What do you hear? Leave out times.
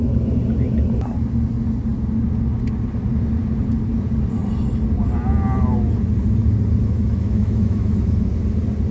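Road and engine rumble inside a moving car.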